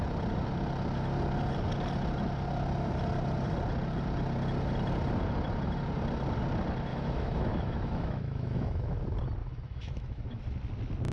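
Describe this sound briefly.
Off-road vehicle's engine running under load while driving over soft beach sand and dunes.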